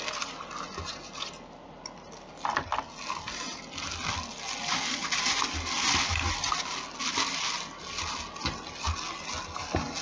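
Clear plastic packaging crinkling and rustling as it is handled and pulled open by hand, with a sharp click about three seconds in.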